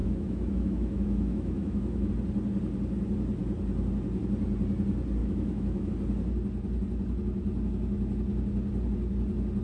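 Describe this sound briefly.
Yamaha R1 and MT-10 crossplane inline-four engines with SC Project aftermarket exhausts, idling steadily with a deep, even rumble.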